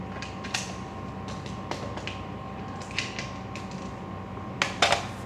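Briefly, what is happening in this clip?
Handling noise: scattered sharp clicks and knocks of hands moving against the recording device and plastic toys, over a steady low hum.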